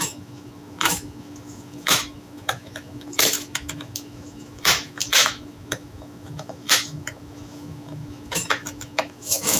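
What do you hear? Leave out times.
A plastic pry tool scraping and picking crusty battery-leak corrosion off the metal contacts in a handheld GPS's battery compartment: irregular sharp clicks and short scrapes, with knocks from handling the plastic case, over a faint steady hum.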